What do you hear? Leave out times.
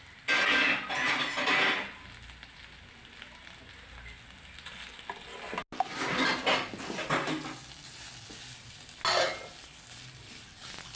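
Metal spatula stirring and scraping food around a steel kadhai as it fries, with quick clinks of metal on metal over a faint steady sizzle.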